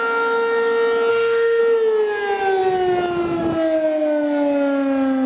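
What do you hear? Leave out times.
ACA P-15 480-volt outdoor warning siren sounding the attack signal as its horn rotates.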